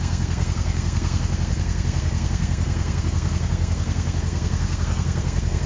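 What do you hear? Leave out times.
Tourist boat's engine running steadily with an even low throb while underway, with a constant rush of water and wind over it.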